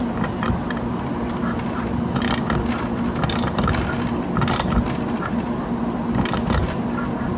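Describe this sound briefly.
Metal clicks and clinks from a hand tool tightening a clutch spring compressor down on a scooter's clutch pulley and contra spring.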